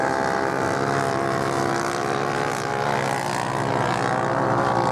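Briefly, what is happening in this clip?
Several racing motorcycles' engines running at once, revving as they race on the sand, their pitches rising and falling as they accelerate and pass.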